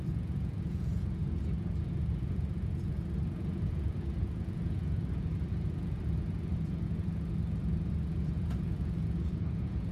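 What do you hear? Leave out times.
Inside-cabin running noise of an E4 series Max double-decker Shinkansen travelling at speed: a steady low rumble that does not change.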